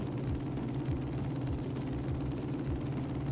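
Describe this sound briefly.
Sport ATV engine with twin aftermarket exhaust pipes idling, loud and steady.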